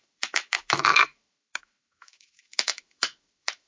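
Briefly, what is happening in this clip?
Velcro discs joining toy play-food pieces being pried apart with a knife: a run of short crackling rips and clicks, with about five louder, longer rips.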